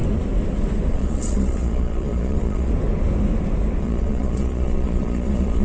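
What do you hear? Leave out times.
A coach's engine and road noise drone steadily inside the cabin while under way.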